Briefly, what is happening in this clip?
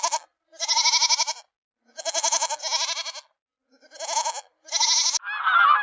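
Farm animals calling.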